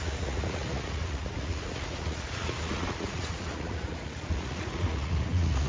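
Wind buffeting the microphone over the wash of small waves on a sea beach, gusting harder about four and a half seconds in.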